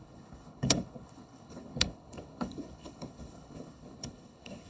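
Screwdriver clicking against metal while working the grip screw loose on an AK-pattern pistol: a few sharp clicks, the clearest about one and two seconds in, with fainter ticks and handling noise between.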